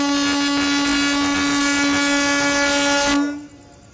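Electric locomotive's horn sounding one long, steady blast as the train approaches, cutting off about three and a half seconds in.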